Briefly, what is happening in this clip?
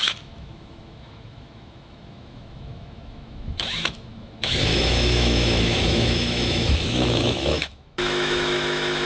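Cordless drill and power-tool work on a camper trailer roof panel, cutting the opening for a roof vent fan.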